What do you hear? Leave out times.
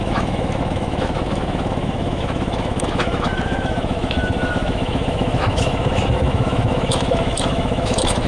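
Motorcycle engine running steadily on a rough dirt trail, heard muffled through a microphone clipped inside the rider's helmet. Scattered clicks and rattles from the bike going over bumps.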